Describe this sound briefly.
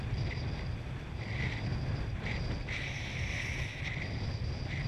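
Constant rush of wind and water as a water skier is towed at high speed behind a boat, heard from a camera on the skier. The noise holds steady.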